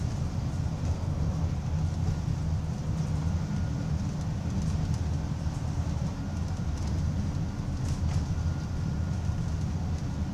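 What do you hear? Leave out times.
A bus running at speed, heard from inside the cabin: a steady low engine and road rumble, with a faint high whine that drifts slightly in pitch and a few light rattles.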